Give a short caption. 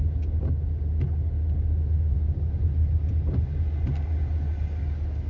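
Steady low rumble of a car's engine and tyres on a wet road, heard from inside the cabin, with scattered taps of rain on the windscreen.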